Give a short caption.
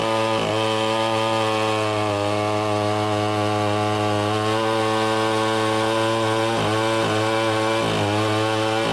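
Stihl 090 two-stroke chainsaw running flat out while cutting through a bundle of firewood logs.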